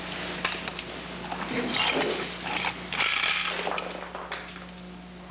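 Clattering, scraping and knocking of objects being handled, in several bursts, over a steady low hum.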